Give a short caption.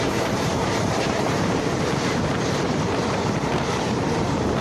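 Indian Railways locomotive horn blowing as a train passes.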